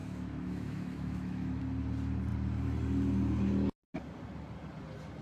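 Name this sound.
vehicle engine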